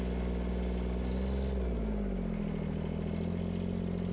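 A John Deere 332 garden tractor's Yanmar 3TN66UJ three-cylinder diesel engine running steadily while the tractor drives. The engine note shifts slightly about two seconds in.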